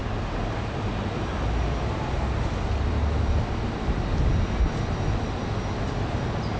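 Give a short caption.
Diesel truck engine idling steadily, a low rumble.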